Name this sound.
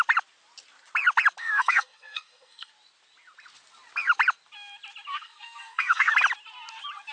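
turkey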